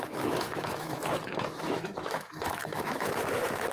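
Crinkly chip bag being handled: a dense, continuous run of crackling rustles as a hand rummages inside it.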